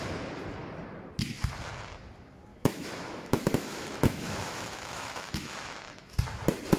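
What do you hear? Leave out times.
Fireworks going off.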